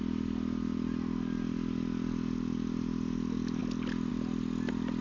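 A small engine running steadily at an even speed, a constant droning hum.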